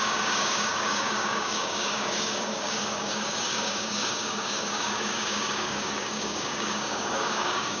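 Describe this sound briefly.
Steel shot blast cabinet in use: the air-fed blast nozzle hisses steadily as fine stainless steel shot sprays against engine valves set in a valve rack, with a steady hum underneath.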